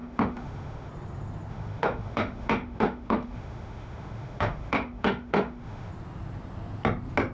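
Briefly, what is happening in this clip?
Wooden mallet striking a carving gouge, chopping cuts into a carved wooden panel.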